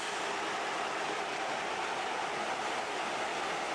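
Steady running noise of a narrow-gauge train rolling along, heard close to the knuckle coupler between two cars.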